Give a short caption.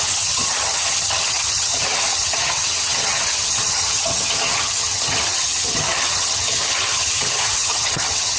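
Sliced banana chips frying in hot oil in a wok: a steady sizzle with frequent small crackling pops.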